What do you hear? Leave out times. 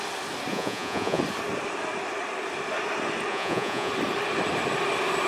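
An Alstom Citadis low-floor tram running along street track.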